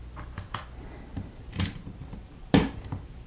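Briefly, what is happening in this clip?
Plastic Lego bricks clicking as they are pressed together and handled, in irregular single clicks and small clatters.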